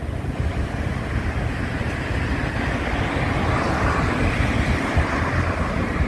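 Street traffic: a passing vehicle's noise swells around the middle and eases off, over a fluttering rumble of wind on the microphone.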